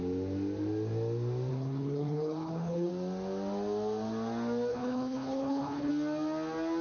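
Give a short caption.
Kawasaki ZX-25R's 250 cc inline-four running on a chassis dyno.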